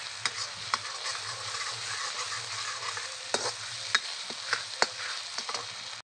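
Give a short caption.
Spice paste and turmeric sizzling as they fry in oil in a metal kadhai, stirred with a metal ladle that clinks and scrapes against the pan at irregular moments.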